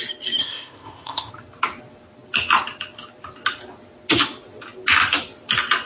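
Computer keyboard keystrokes in short irregular bursts, typing a search term.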